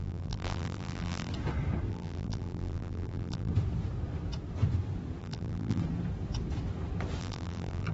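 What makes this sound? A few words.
clock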